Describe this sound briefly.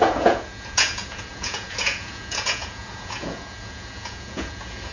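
Giant Schnauzer puppy eating dry kibble from a stainless steel bowl: irregular clinks and clatters of kibble and metal bowl, coming in uneven clusters with scattered louder knocks.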